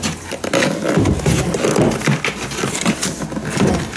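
The cardboard-sleeved plastic case of a PROXXON MSG electric carver is handled and turned over, rustling and knocking in irregular bursts, and is set down on a steel checker-plate bench.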